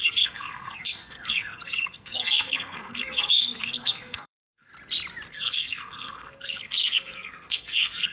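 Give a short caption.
Many small birds chirping and twittering in quick, overlapping short calls.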